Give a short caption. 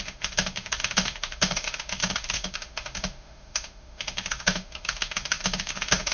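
Typing on a HyperX Alloy FPS RGB mechanical keyboard with Kailh Silver Speed switches, fitted with G.Skill Crystal Crown clear keycaps.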